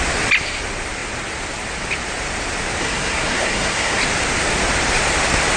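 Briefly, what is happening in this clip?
Great spotted woodpeckers giving short, sharp 'kik' calls, scattered and faint, over a loud steady rushing hiss of wind and microphone noise.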